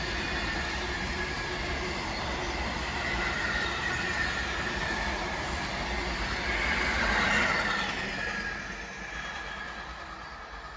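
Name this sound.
freight train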